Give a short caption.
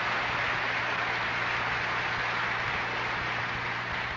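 Church congregation applauding steadily.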